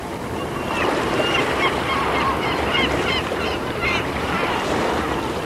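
Gulls calling repeatedly over a steady hiss of outdoor ambience, which fades in at the start.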